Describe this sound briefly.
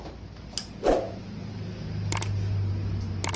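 Scattered clicks and knocks of tools being handled on a workbench.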